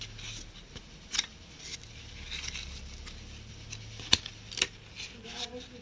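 Pages of a small paper instruction booklet being flipped and turned by hand: soft paper rustling with a few sharp page snaps, the loudest about four seconds in.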